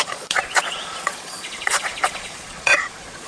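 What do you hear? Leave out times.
Kitchen knife chopping fresh mint and parsley in a glazed clay bowl: sharp irregular taps of the blade striking the bowl, coming in short flurries with pauses between.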